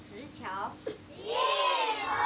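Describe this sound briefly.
A class of children reciting a lesson text in unison, chanting a short line in slow, drawn-out syllables.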